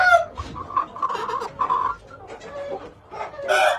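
Roosters crowing and clucking: a crow trails off just as the sound begins, shorter clucking calls follow, and another loud crow starts near the end.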